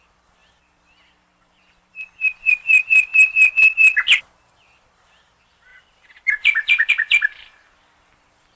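A small bird chirping: a quick run of about ten repeated chirps at roughly five a second, then after a pause a shorter burst of chirps.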